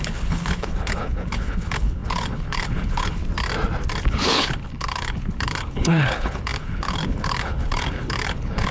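Mountain bike rolling over a dirt singletrack, the bike rattling with a steady run of small knocks about three a second. A short hiss comes about four and a half seconds in, and about six seconds in the rider lets out a short grunt that falls steeply in pitch.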